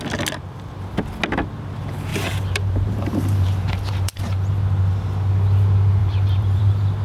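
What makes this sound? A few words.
engine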